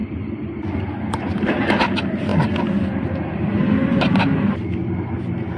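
A steady low mechanical hum, like a running engine, with paper and sticker sheets rustling and crinkling in hand a few times.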